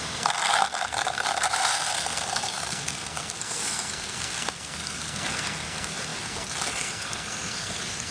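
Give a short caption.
Paper coffee filter rustling as it is folded and fitted into a small drip cone, with scattered light clicks and the crackle of a small wood fire in the camp stove.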